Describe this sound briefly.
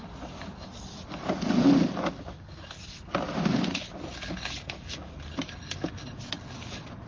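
Scraping and rubbing with many small clicks and a few louder dull thumps, as a sewer inspection camera's push cable is fed down the pipe.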